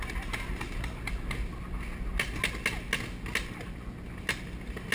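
Paintball markers firing: a run of about seven sharp pops at uneven spacing, starting a little over two seconds in.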